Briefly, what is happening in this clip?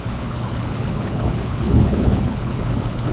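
Thunderstorm: steady rain falling, with thunder rumbling.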